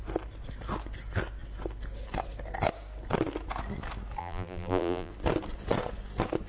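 Hard clear ice being bitten and crunched between the teeth: a quick run of sharp cracks and crunches, about two or three a second.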